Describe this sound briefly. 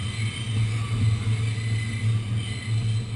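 New York City subway car running, heard from inside the car: a steady low rumble with fainter higher tones coming and going.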